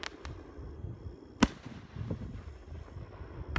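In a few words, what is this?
fireworks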